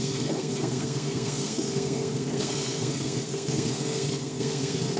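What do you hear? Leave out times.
Hot oil sizzling steadily in a frying pan as sliced sausage and onion fry, with a steady hum underneath.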